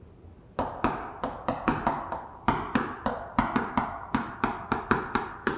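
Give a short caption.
Chalk writing on a chalkboard.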